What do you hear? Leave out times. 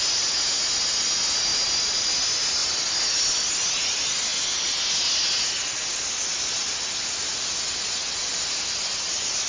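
Diesel-heated steam car wash machine running, with a loud steady hiss.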